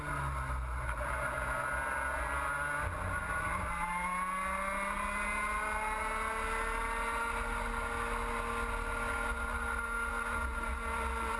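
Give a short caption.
Two-stroke racing kart engine heard from onboard, revving up along the straights and dropping sharply off the throttle into the corners.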